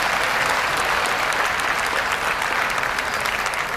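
Arena audience applauding steadily.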